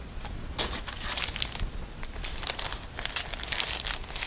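Clear plastic bag crinkling in bursts as a graded comic slab is handled in it, starting about a second in.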